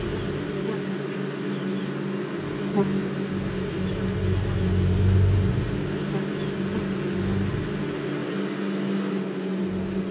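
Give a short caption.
Honeybees buzzing at their nest on a tree trunk: a steady, dense hum of many wingbeats.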